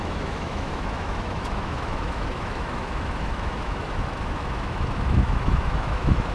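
Steady road traffic noise at a city intersection, cars passing, with low wind buffeting on a helmet-mounted microphone in the last couple of seconds.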